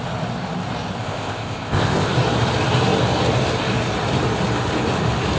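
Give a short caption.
Hornby Dublo model steam locomotive and goods wagons running on metal track: a steady whir and rumble of motor and wheels.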